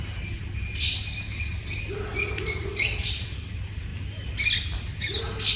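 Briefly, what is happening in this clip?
Birds chirping, many short high calls in irregular succession, over a low steady hum.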